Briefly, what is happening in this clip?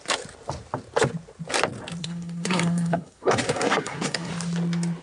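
Pleated cab window blinds in a camper van being pulled across by hand: scattered clicks, plastic rattles and rubbing as the blinds slide in their frames.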